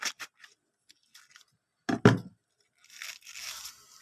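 A raw globe artichoke being cut in half with a knife: crisp, crackly cutting strokes through the tough leaves at the start, a louder knock about two seconds in, then a longer tearing rasp as the two halves are pulled apart near the end.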